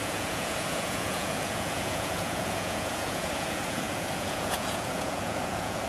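Steady rushing of flowing stream water, with one faint click about four and a half seconds in.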